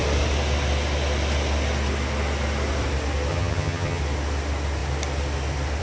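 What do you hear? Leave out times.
Steady low hum with a hiss over it, like a fan or air conditioner running.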